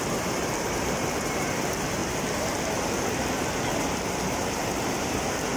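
Heavy rain falling steadily onto a wet stone courtyard, an even downpour hiss.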